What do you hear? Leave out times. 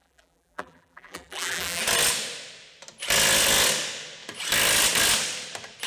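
Cordless impact wrench driving a wheel's bolts.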